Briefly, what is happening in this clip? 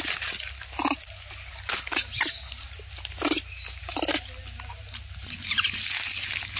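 Young rhesus macaques feeding at close range: short low calls among sharp clicks and crunching of food.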